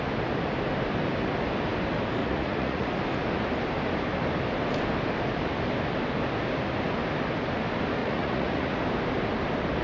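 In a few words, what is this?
noise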